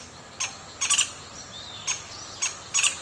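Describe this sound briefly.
Pale-billed woodpecker calling.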